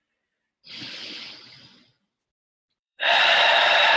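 A woman breathing deeply close to the microphone: a soft breath about a second in, then a much louder, longer breath starting near the end.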